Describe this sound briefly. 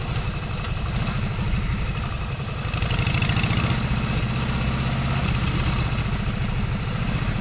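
A vehicle engine running steadily.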